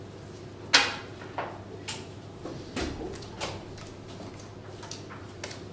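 Playing cards being dealt and laid down on a tabletop: a series of irregular sharp taps and knocks, the loudest about half a second in.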